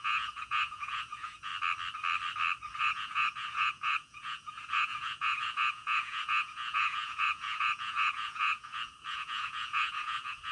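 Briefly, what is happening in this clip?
A chorus of many frogs croaking without pause, a dense, rapid pulsing that goes on steadily.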